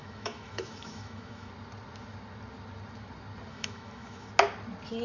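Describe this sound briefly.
Wet cassava cake batter being stirred and mixed by hand, with a few light clicks of the utensil against the bowl.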